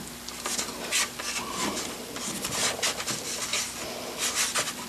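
Scattered light metal clicks and scrapes of small lathe parts handled and fitted: the graduated dial collar of a Clausing lathe's compound slide being slid onto its feed-screw shaft.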